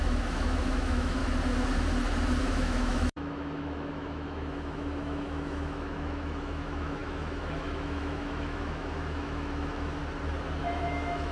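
Steady low rumble and hum of a train running at the station. An abrupt cut about three seconds in drops it to a somewhat quieter steady hum.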